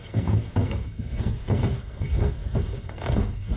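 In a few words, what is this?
footsteps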